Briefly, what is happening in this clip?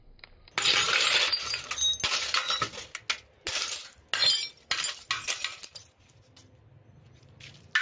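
Shattered CRT television glass and plastic housing being broken apart, a run of sharp cracks, crunches and clinking shards.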